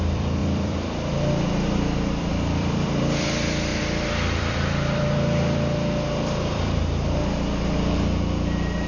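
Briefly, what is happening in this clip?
Stockholm Metro C6 train standing at a station with its equipment humming steadily.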